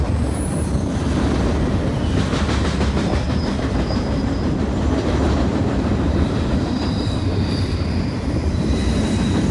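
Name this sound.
freight train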